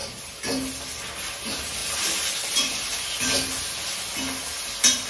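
French fries deep-frying in hot oil in a metal pan on a gas stove: a steady sizzle, with a utensil stirring and scraping the pan in short strokes every second or so, the two loudest near the end.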